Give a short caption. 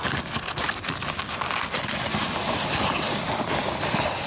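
Fabric travel backpack being handled: zippers pulled open and shut, with the nylon fabric rustling and scraping. A few sharp clicks or knocks from the bag's hardware come at intervals.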